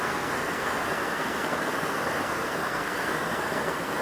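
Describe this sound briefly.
Steady rush of water from a Himalayan mountain stream cascading down the slopes, an even noise without changes.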